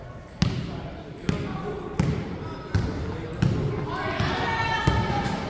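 A basketball being dribbled on a hardwood gym floor: about six sharp bounces, spaced a little under a second apart. Voices rise in the background near the end.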